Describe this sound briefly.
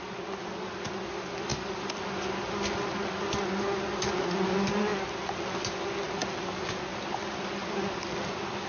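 Swarm of wasps buzzing close by, a steady droning hum whose pitch wavers slightly.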